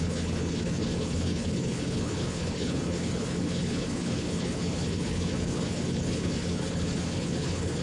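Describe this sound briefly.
Mack truck's diesel engine running steadily.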